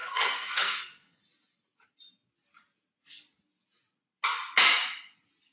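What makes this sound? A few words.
dishes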